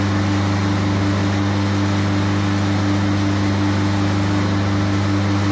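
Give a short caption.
Belt grinder's electric motor running with a steady hum, while a steel sabre blade is pressed against the moving abrasive belt in several passes, each adding a hissing grind. The grinding is opening the edge bevel of the blade.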